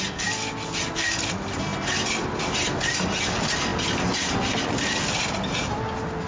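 Wooden frame patterns being shaped by hand: repeated rasping, scraping strokes on wood, about three a second.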